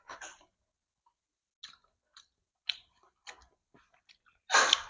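People chewing sweet martabak and fried snacks close to the microphone: scattered wet mouth clicks and smacks, with one louder noisy burst near the end.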